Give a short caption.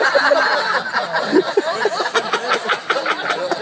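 A group of onlookers laughing.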